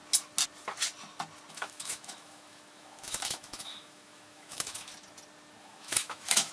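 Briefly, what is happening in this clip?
Cordless drill/driver running in bursts.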